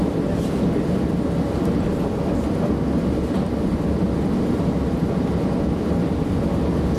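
Train running noise heard from inside the carriage: a steady low rumble of the train rolling along siding track.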